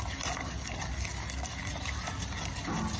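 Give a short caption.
Metal spoon stirring a thick gram-flour batter in a small steel pot: soft wet mixing with scattered light clicks of spoon against steel.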